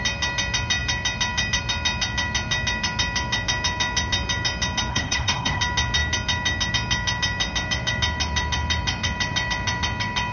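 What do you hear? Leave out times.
Vintage mechanical railroad crossing bell ringing fast and steadily in rapid, even strokes, with a low rumble beneath.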